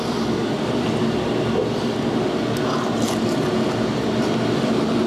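Steady mechanical drone with no break, and a couple of faint clicks.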